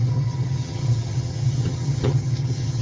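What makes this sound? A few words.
frying onions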